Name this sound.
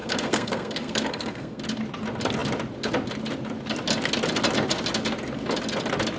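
rain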